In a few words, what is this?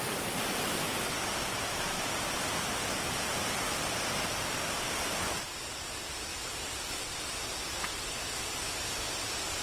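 rushing noise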